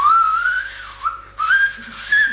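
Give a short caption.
Whistle-like tone standing in for a homemade tracking device being tried out. It holds a steady pitch that wavers and slowly climbs.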